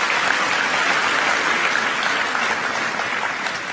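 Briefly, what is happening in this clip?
A large audience applauding.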